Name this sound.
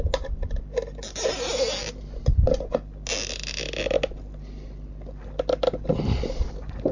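zip tie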